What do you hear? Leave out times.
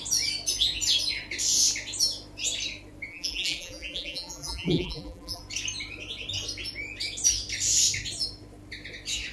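Caged European goldfinch singing.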